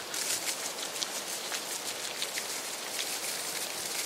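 Granular deer attractant shaken out of a container and pattering onto dry leaves in scattered light ticks.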